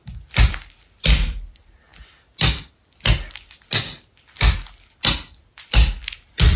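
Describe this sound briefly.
Makeshift tap shoes, trainers with tape over the toes and heels, striking a board in toe-heel taps and stamps.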